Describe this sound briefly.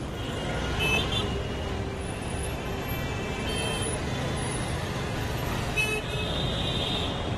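Congested city traffic of auto-rickshaws, cars and buses: a steady rumble of engines.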